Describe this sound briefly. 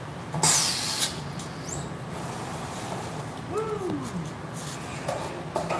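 Print-shop working sounds.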